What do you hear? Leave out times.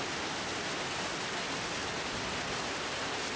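Marble-sized hail and heavy rain pelting the ground in a dense, loud, steady hiss.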